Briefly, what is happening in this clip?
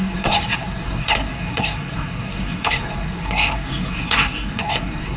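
Metal spatula clinking against a wok while stir-frying green beans and shrimp.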